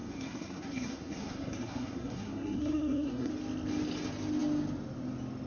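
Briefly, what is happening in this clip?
Double-decker bus engine running under way, heard from inside the passenger saloon. Its pitch steps up and down several times, with light rattling from loose interior parts. The gearbox is running in limp mode without kickdown.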